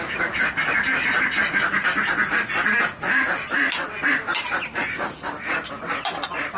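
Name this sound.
animals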